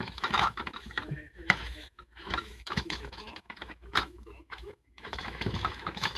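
Small plastic toys rattling and clattering against each other and the bowl as a hand stirs them, in quick irregular clicks.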